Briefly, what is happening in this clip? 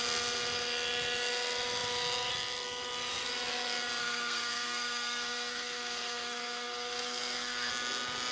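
Align T-Rex 600 nitro helicopter in forward flight: its OS 55 two-stroke glow engine and spinning rotors give a steady high-pitched whine.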